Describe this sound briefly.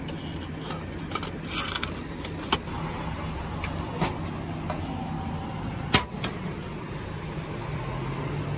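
A street drinks vending machine being used: coins clicking in early on.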